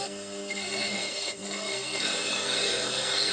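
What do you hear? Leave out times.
Power grinders stripping rust from an old steel broad axe head.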